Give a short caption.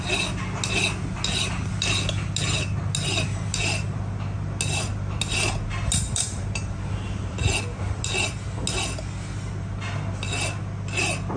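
Metalwork on a steel blade.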